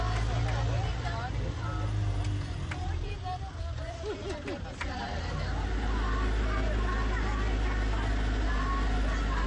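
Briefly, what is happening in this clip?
A bus heard from inside its cabin.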